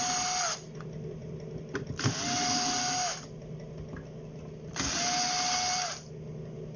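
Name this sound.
cordless drill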